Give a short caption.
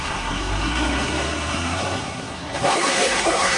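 Truck engine running.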